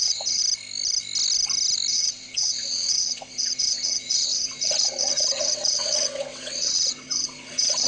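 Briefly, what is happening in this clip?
Loud night chorus of insects and frogs: rapid, high-pitched pulsing trills without a break.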